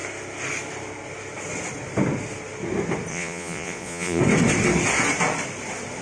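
Knocks and scraping as heavy plastic-wrapped machines are lifted and shifted by hand, loudest in a longer scraping stretch a little past the middle.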